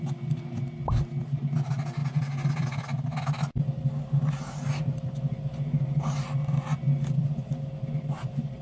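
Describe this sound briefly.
Brauberg paint marker drawing on black paper: many short scratchy strokes of the felt tip across the paper.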